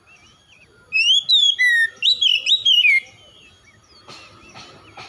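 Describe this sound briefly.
Oriental magpie-robin singing.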